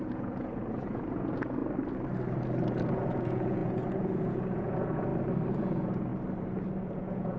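A steady, low mechanical drone of a running engine, with a few faint clicks over it.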